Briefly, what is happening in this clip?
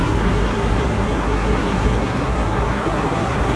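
Alsthom diesel-electric locomotive hauling a train.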